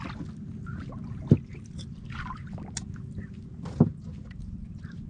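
Small water sounds of the bay lapping against the side of a wooden outrigger canoe, with a steady low rumble underneath and two sharp knocks, one a little under one and a half seconds in and one about three and a half seconds in.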